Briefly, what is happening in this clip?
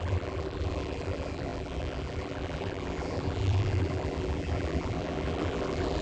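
Double-stack intermodal well cars of a long freight train rolling past at speed: a steady rumble and rattle of steel wheels on rail.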